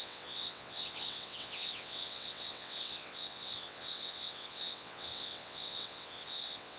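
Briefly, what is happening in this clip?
Crickets chirping in a steady, rapidly pulsing high-pitched chorus.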